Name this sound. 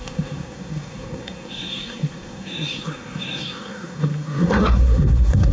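animal call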